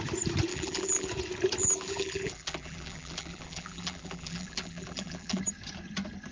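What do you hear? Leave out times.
Hand pump being worked by its lever handle, its mechanism clicking over and over with the strokes, while water runs from the spout into a clay pot.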